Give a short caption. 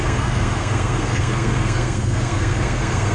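Steady drone of household machines running together (a clothes washer and dryer, a 3D printer and a sump pump), dominated by a constant low hum.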